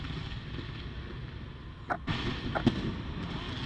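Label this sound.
fireworks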